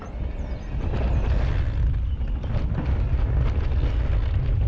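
Wind buffeting an action camera's microphone as a mountain bike rides a dirt trail, with scattered clicks and rattles from the bike and tyres over the ground.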